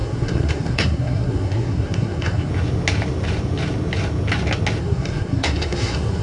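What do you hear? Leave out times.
Scattered small metallic clicks and taps, about eight in all and spaced irregularly, as screws and a screwdriver are handled on the ViewSonic VG730m monitor's metal heat shield. They sound over a steady low background hum.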